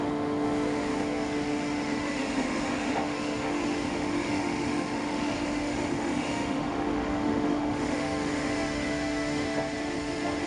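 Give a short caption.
Foam splitting machine running steadily with a constant hum as it slices a memory foam block into a 1 mm sheet.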